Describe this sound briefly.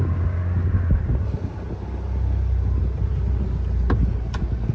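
Yamaha 115 outboard motor driving a speedboat at speed, a steady engine drone over the rush of water from the wake.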